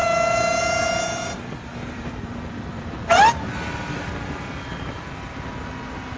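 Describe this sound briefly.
Supercharged Hellcat V8 accelerating hard.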